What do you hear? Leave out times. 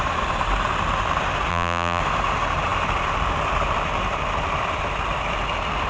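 Battery-powered toy trains running on plastic track.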